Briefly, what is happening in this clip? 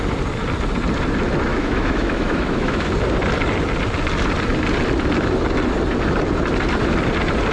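Steady, unbroken rush of wind on the microphone mixed with the rumble of a mountain bike's knobby tyres rolling over dirt while riding.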